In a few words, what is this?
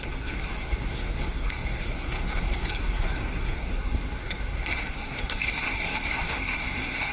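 kayak paddling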